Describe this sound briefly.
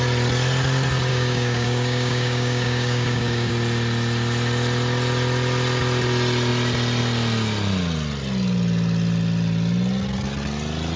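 Buick LeSabre's 3.8-litre V6 held at high revs in a front-wheel burnout with the tyres spinning in mud.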